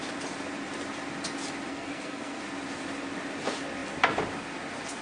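Steady low hum of room machinery over room noise, with two brief light knocks a little past halfway.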